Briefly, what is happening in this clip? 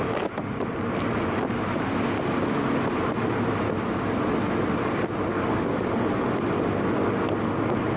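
Subaru Impreza's FB20 flat-four engine running under way, with steady road noise, heard inside the cabin. A few sharp knocks come through here and there.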